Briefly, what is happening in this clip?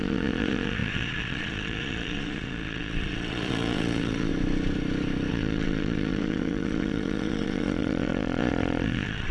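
Pit bike's single-cylinder four-stroke engine under way, revving up and down as the rider works the throttle.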